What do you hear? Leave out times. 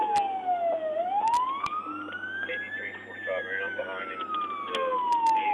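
Police patrol car siren in wail mode, heard from inside the car.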